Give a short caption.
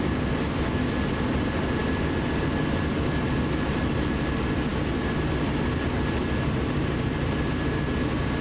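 Tecnam Sierra's Rotax 912 engine and propeller heard from inside the cabin at takeoff power through the takeoff roll, lift-off and climb: a loud, steady drone.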